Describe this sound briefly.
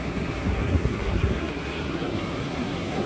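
Wind buffeting the microphone in uneven gusts, over the steady rush of ocean surf.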